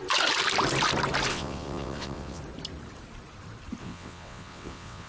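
A sudden rush of water about a third of a second in, lasting about a second and then fading: a mata-mata turtle's suction strike as it gulps in a fish.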